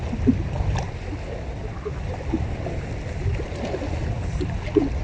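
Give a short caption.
Lake water lapping and gurgling in many small irregular splashes over a steady low rumble.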